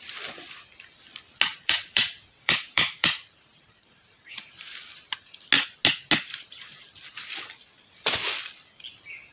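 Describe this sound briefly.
A knife chopping at bamboo, sharp knocks in quick bursts of four or five strokes.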